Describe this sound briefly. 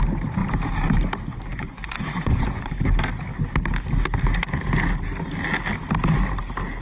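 Plastic hull of a Dagger Mamba kayak knocking and scraping against rock as it is worked by hand through a narrow gap between boulders: irregular sharp knocks over a steady rush of water.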